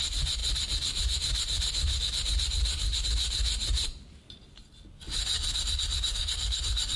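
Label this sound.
wire brush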